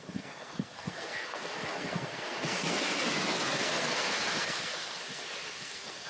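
Surf on the shore: a wave breaks about two and a half seconds in and its wash slowly fades, with a few small knocks before it and some wind on the microphone.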